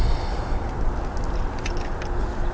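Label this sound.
wind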